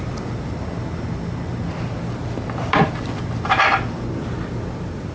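A plastic knife cutting a soft rolled sandwich against a plastic chopping board: one sharp tap a little after two and a half seconds in, then a brief squeaky scrape about a second later, over quiet room tone.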